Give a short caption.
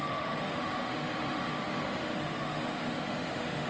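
John Deere S780 combine harvesting wheat with an HD40R draper header: engine and threshing machinery running steadily, with a steady high whine over the rumble. It grows a little louder as the combine comes closer.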